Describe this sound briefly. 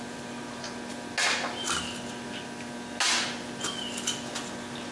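Steel hand tools clicking and clinking on the nuts of a Dana 60 front axle's dust shield as they are loosened.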